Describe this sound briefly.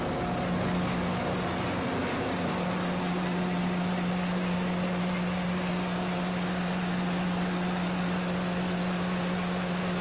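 Cummins GTA14G1 natural gas engine of a 250 kW standby generator set running steadily at its constant governed speed, a loud, even low hum that shifts a little in tone as the listening position changes.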